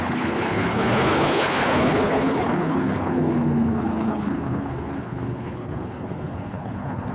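Drag radial race car making a full-throttle pass down a drag strip. The engine is loudest about one and a half seconds in, then its pitch shifts and it fades as the car pulls away down the track.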